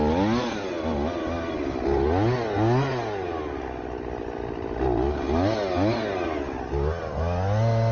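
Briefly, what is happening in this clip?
Gas chainsaw revving up and down repeatedly.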